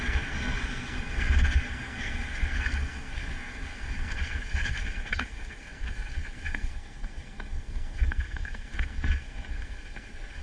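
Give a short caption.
Wind gusting on the camera microphone as a mountain bike rolls along rocky dirt singletrack, with the hiss and rattle of the tyres and bike on the trail.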